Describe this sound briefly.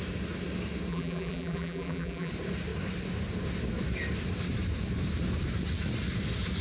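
Freight train cars rolling past: a loud, steady rumble of steel wheels on rail that holds even throughout.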